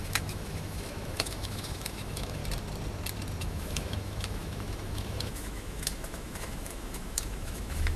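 Folded card star being pressed and handled by hand: faint scattered clicks and crackles of the card, over a steady low hum.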